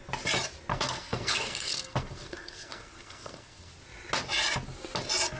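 Kitchen utensils scraping and knocking against a mixing bowl and a wooden chopping board as finely chopped onion is scraped into mashed potato: a run of short clinks, taps and scrapes, busiest near the start and again in the last couple of seconds.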